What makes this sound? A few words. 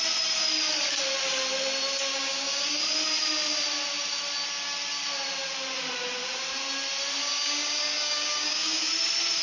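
electric motor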